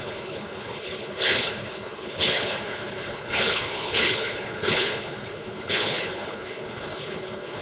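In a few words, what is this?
steam exhaust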